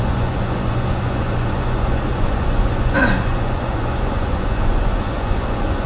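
Steady road and engine noise of a car driving on a snowy road, heard from inside the cabin, with one brief falling squeak about three seconds in.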